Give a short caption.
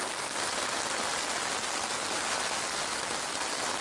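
Steady rain falling on a flat stretch of open water: a dense, even hiss of countless drops striking the surface, with no change or single loud event.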